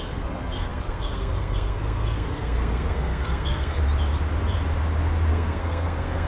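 Urban street ambience: a low steady rumble of city noise that swells slightly partway through, with small birds chirping in short, repeated calls throughout.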